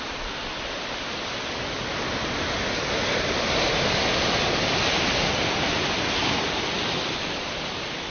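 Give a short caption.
Atlantic surf.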